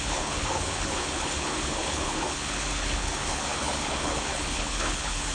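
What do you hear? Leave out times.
Pressure washer spraying: a steady hiss of water jet over the machine's steady motor hum.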